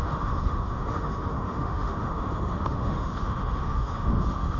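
Mountain bike rolling along a gravel track: wind buffeting the helmet-mounted microphone over the steady rumble of the tyres on loose gravel, with a couple of faint clicks.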